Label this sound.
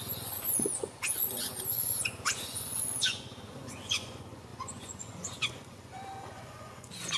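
monkey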